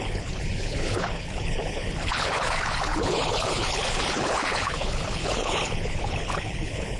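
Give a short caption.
Small waves lapping and washing up onto a sandy shore from calm, shallow water.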